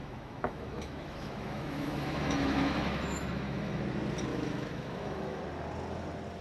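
A road vehicle passing on the street, swelling to its loudest about two and a half seconds in and then fading away. A spoon clinks sharply on a porcelain bowl about half a second in.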